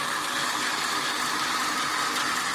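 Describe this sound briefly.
Stainless steel wire circular knitting machine, used to make scourer mesh, starting up and running steadily with a fast, even mechanical clatter.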